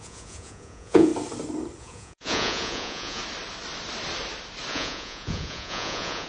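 Silicone spatula stirring thick white sauce in a pan, a steady rubbing, scraping sound with soft repeated strokes. One sharp knock about a second in.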